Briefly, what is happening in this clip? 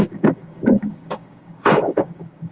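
Handling noise from a trading-card tin and its packaging being moved aside.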